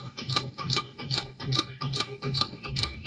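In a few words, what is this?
Stirling engine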